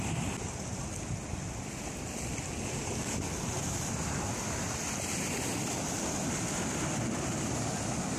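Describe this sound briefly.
Gentle surf washing on the beach, swelling and easing a few times, with wind buffeting the microphone.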